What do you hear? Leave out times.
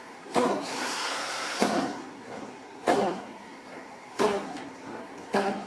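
Gas torch flame hissing steadily, with a wavering whistle, while a wooden paddle strikes and shapes softened body lead.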